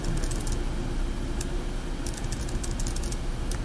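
Typing on a computer keyboard: short, light bursts of keystrokes with brief pauses between them.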